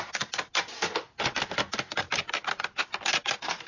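Rapid clicking and clacking of makeup cases and tubes being set down and tapped against a clear acrylic organizer, a few taps at first, then quickening to a dense run of many clicks a second after about a second and a half.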